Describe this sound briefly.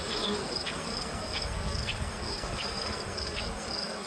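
Field ambience.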